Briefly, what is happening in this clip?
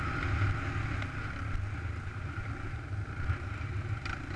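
Suzuki DR200's single-cylinder four-stroke engine running as the dirt bike rides along a trail.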